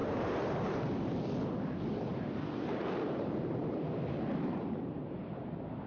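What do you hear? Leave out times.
Jet noise from a MiG-29 fighter's twin turbofan engines in a low display pass.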